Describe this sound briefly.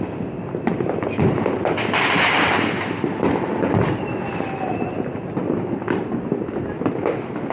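Aerial fireworks going off: an irregular series of sharp bangs, at times several close together.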